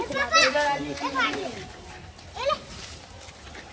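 A small child's high-pitched voice chattering and calling out for about two seconds, then quieter, with one short rising call about two and a half seconds in.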